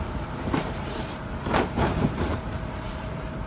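Fabric of a quilted comforter rustling and swishing as it is unfolded and shaken out, loudest about two seconds in, over a steady background hum.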